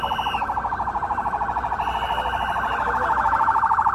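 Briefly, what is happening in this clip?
Police sirens.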